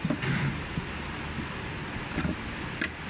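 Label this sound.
cabinet hinge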